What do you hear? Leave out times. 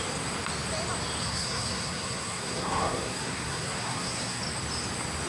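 Steady high drone of insects, made of continuous high-pitched tones.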